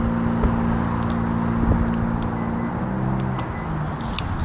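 Car engine idling steadily, a low hum with a few faint ticks over it.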